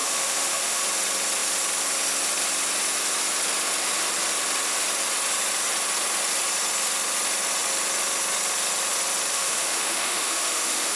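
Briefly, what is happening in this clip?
Small petrol engine of a portable band sawmill running steadily under load while the band blade is pushed through a squared log, sawing off 2x boards.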